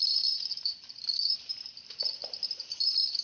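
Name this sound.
collar bell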